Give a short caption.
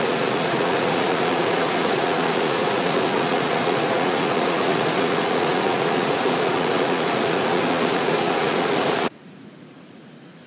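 Steam and volcanic gas jetting from a sulphur-crusted fumarole: a loud, steady rushing hiss.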